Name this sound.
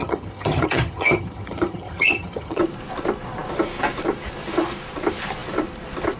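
ticking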